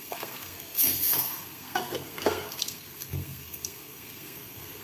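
Metal ladle scraping and clinking against a wok while scooping fried breadcrumbs out of hot oil, the oil sizzling. A louder scrape comes about half a second in, then several short clinks.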